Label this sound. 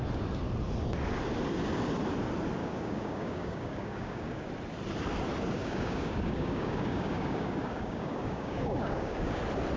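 surf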